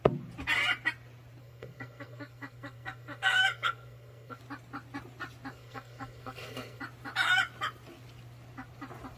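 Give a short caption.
Chickens clucking.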